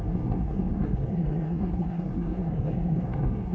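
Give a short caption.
Steady low rumble of road and engine noise inside a car's cabin while cruising, with a few faint knocks from the road.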